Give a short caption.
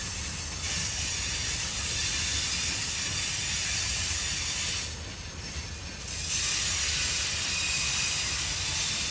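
Freight train cars rolling past: a steady low rumble of wheels on rail with a high-pitched wheel squeal.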